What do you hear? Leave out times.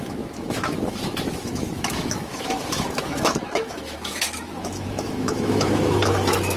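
Metal spoon clinking and scraping against a stainless steel mixing bowl as a spicy seafood salad is tossed and scooped out onto a plate, with sharp clinks throughout.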